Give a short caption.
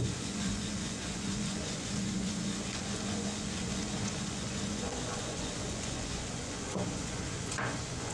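Wooden rolling pin rolling out dough on a kitchen counter, with a handful of sharp knocks as the pin touches down, over a steady sizzle of food frying in a pan on a low flame and a low hum.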